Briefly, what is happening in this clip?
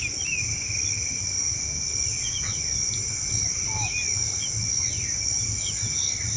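Evening insect chorus, a steady high-pitched buzz with a thin steady tone below it, with many short bird chirps and whistles scattered over it.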